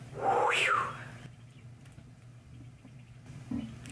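Birds calling: one loud call about half a second in that rises and falls in pitch, then only faint sounds.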